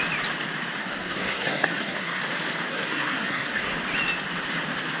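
Steady heavy rain falling on and around a carport, an even hiss of rain with a couple of faint clicks.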